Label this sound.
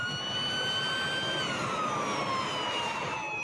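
police siren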